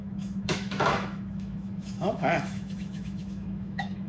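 A sharp clunk about a second in, then a brief humming "mm" from a woman tasting the fried fish, over a steady low hum.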